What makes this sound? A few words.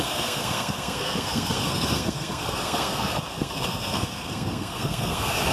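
waves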